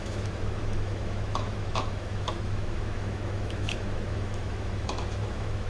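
Scattered light clicks and taps as whole green chillies and coriander are dropped into a plastic colander of raw minced meat, over a steady low hum.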